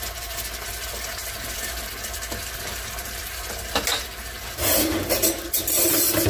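Kitchen things being handled: a steady low background hum, a sharp knock about three and a half seconds in, then louder irregular clattering and rattling over the last two seconds.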